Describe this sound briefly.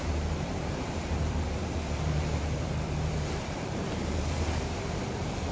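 River cruise boat's engine giving a steady low drone, with wind and water rushing past on the open deck.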